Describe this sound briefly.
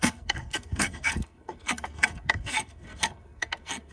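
Steel draw knife shaving a square black locust peg blank: a quick run of short scraping strokes as shavings peel off the hard wood.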